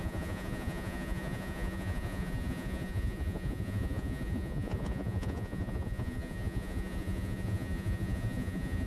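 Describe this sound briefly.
Helicopter engine and rotor noise heard from inside the cabin, loud and steady, with a constant high whine over the rumble, during a low take-off run over grass and climb-out.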